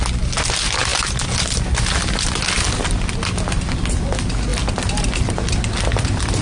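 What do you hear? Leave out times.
Crinkling and rustling of a foil package and plastic bottle carried in hand, in irregular bursts, over a steady low hum.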